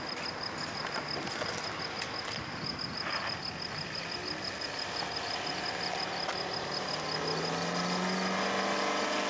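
A van's engine approaching along the road, growing steadily louder and rising in pitch through the second half. A single sharp click about two-thirds of the way through.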